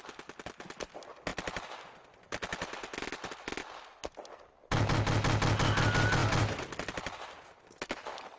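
Rapid automatic gunfire from a film battle sound track, in several bursts of quick shots; the loudest and heaviest burst comes about four and a half seconds in and lasts nearly two seconds. A sudden loud blast rings out near the end.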